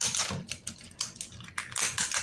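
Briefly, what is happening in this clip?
Plastic wrapping of an L.O.L. Surprise ball being pulled open by hand along its tear strip.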